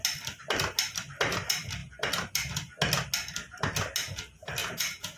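Hand lever of a Groz VGP-06 bucket grease pump worked in quick strokes, giving a rapid metallic clacking about three times a second. The pump is being primed, with its air-release valve open to bleed air from the hose.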